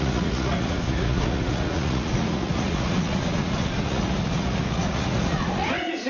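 A car engine idling with a steady, loud low rumble, with voices behind it.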